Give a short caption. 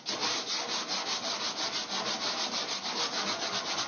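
Body filler being hand-sanded with a sanding block in quick, even back-and-forth strokes.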